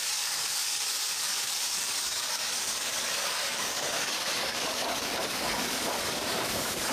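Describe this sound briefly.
Steam locomotive hissing steadily as it vents steam.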